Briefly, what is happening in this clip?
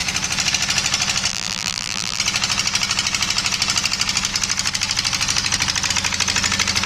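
Single-cylinder Lister diesel engine running steadily at a constant speed, its firing strokes making a fast, even beat.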